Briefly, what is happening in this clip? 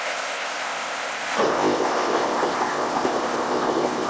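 A faint steady rush.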